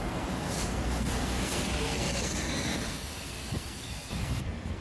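Street ambience: a steady low rumble with hiss, like passing traffic. It drops and thins about two and a half seconds in.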